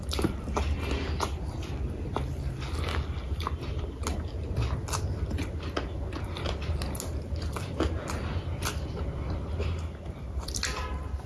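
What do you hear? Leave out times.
Two people chewing and biting into burgers close to the microphone: frequent small, wet mouth clicks and soft crunches, over a low, steady hum.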